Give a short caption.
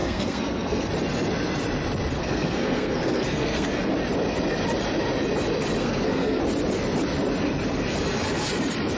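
Freight train passing close by: a continuous rumble and wheels clacking over the rail joints as tank cars and covered hopper cars roll past.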